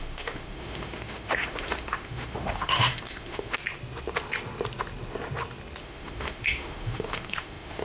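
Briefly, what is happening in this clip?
Close-miked mouth sounds of someone chewing spoonfuls of rice and egusi soup: many short wet smacks and clicks.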